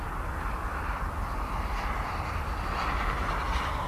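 Twin rear-mounted turbofan engines of a regional jet at takeoff power, an even rushing engine noise that grows louder over the last second or so as the jet rotates and lifts off. Heavy wind buffets the microphone with a constant low rumble.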